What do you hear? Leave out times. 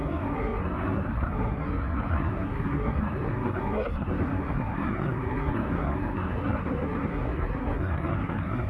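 Honda CB600F Hornet's inline-four with an Atalla 4x1 exhaust, cruising at a steady highway speed under heavy wind rush on the microphone. The engine note holds nearly level, with a few brief dips.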